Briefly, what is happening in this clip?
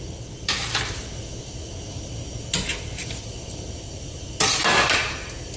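Stainless-steel kitchen tongs clicking and chicken thighs being set down into a cast-iron skillet of mushroom gravy: four short, quiet bursts of clicks and soft splats.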